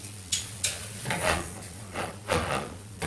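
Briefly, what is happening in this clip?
A pencil scratching short marking strokes on a planed wooden tabletop, with a folding rule handled against the board, in irregular scratches and rubs.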